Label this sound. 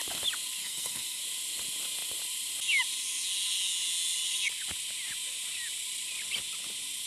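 chick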